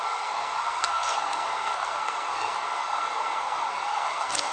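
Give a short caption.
Stick (arc) welding: the electrode's arc crackling and hissing steadily as steel auger discs are welded to a shaft, with scattered sharp pops.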